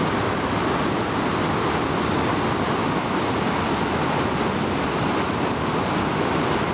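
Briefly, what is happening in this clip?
Water cascading down a rock face in a man-made waterfall: a loud, steady rush.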